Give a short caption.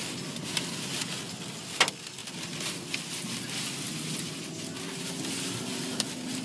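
Steady road and wind noise inside a moving car, with scattered sharp impacts of hail and debris striking the car.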